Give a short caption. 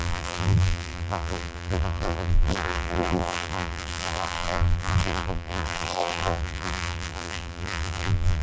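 Trading cards and their pack wrappers being handled by hand: faint, irregular rustling, sliding and crinkling as a stack of hockey cards is flipped through and shuffled.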